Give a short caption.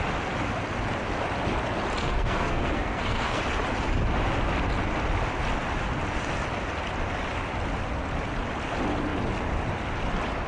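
Wind buffeting the microphone over the wash of sea water: a steady rushing noise.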